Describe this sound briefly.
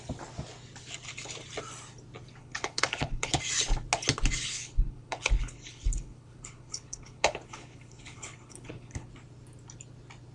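Bursts of typing on a computer keyboard: quick runs of clicks with pauses between them, over a faint steady low hum.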